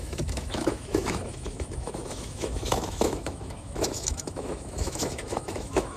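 Footsteps and rustling through field vegetation: irregular scuffs and crunches, some sharper than others.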